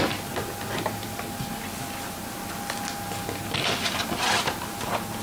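Scattered light clicks and crinkles of handling as foil trading-card packs are moved and set down on a table, the loudest cluster about three and a half seconds in, over a faint steady hum.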